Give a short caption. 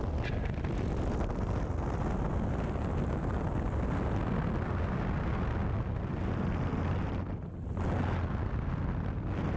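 Light airplane's engine and propeller running hard in low flight, heard from its tail under heavy wind rush on the microphone.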